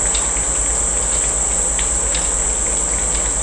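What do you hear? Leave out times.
A steady high-pitched buzz, like an insect chorus, with a fast pulsing low hum beneath it and faint scattered clicks.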